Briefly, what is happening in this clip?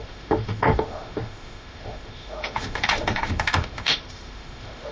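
Quick clamps being ratcheted tight on a wooden jig fence, with irregular clicks and knocks in short clusters as the fence is positioned and clamped down.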